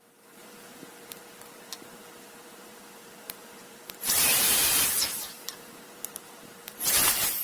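Milwaukee M18 cordless wet/dry shop vac motor, with its housing opened up, switched on twice by a wireless remote-control relay: each time it starts suddenly with a loud whoosh, runs for about a second and cuts off, spinning down. Light clicks come in between.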